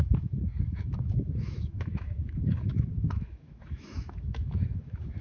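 Footsteps on a muddy, leaf-littered trail, with short crunches and clicks at an irregular pace over a low, uneven rumble on the microphone.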